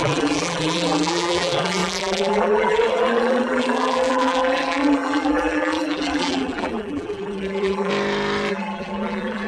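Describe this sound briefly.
Race car engines running hard on the circuit.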